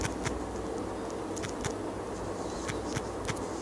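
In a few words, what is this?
phone typing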